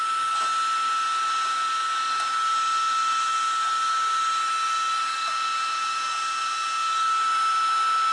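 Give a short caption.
Wagner electric heat gun blowing steadily, a constant fan hiss with a high whine, while it heats paint to soften it for stripping. A few faint scrapes come from a thin putty knife lifting the softened paint off the sheet metal.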